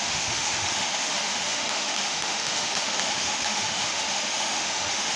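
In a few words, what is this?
scribbling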